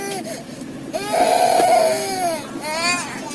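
A young child crying: short, rising-and-falling sobbing wails, with one long, loud wail from about a second in to past the middle, then more short sobs.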